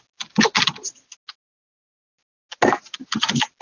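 Computer keyboard typing in two quick runs of keystrokes: one in the first second and a half, then a pause, then another run near the end.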